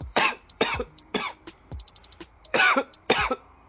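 A person coughing hard after inhaling cannabis smoke: about six harsh coughs in two bunches.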